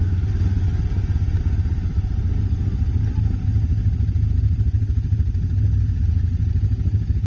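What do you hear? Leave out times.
ATV engine running steadily while riding over a rocky dirt track.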